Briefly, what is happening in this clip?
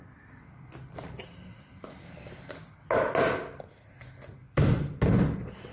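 Hollow plastic knocks and thunks from a large plastic surprise egg being handled and its halves set down on a tabletop. There are a few sharp knocks.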